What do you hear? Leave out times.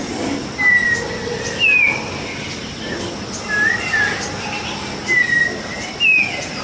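Yellow oriole singing.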